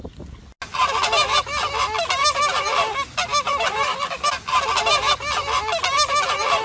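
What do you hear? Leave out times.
A flock of flamingos honking, many goose-like calls overlapping thickly.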